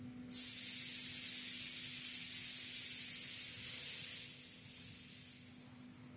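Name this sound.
compressed air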